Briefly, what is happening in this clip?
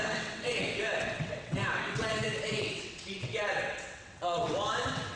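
A dance teacher's voice calling the beat aloud in short, evenly spaced, half-sung syllables as the class dances a combination, with soft thuds of feet on the studio floor underneath.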